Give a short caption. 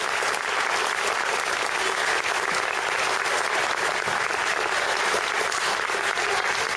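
Audience applauding: many hands clapping at once, loud and steady.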